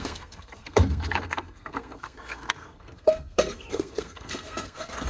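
Dog pushing and tipping its stainless steel water bowl, the metal bowl clanking and scraping against wooden pallets in a series of sharp knocks with rattling between them.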